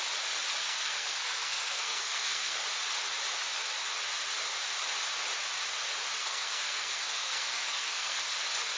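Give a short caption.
Small waterfall: a steady, even rush of falling water that does not change.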